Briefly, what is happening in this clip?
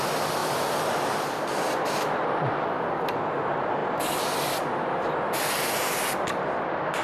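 Steady rush of a paint booth exhaust fan, with several bursts of high air hiss from an HVLP spray gun as its trigger is pulled.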